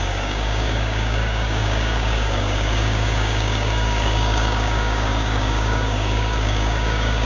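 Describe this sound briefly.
Heavy diesel engine of a dump truck or bulldozer running steadily at a constant speed.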